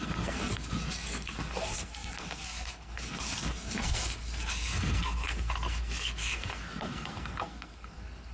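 Scrapes and small clicks of a telescopic fishing pole being pulled out section by section, handled close to the microphone.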